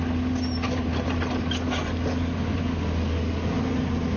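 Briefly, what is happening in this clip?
Volvo EC210B crawler excavator's diesel engine running steadily as the machine travels on its steel tracks.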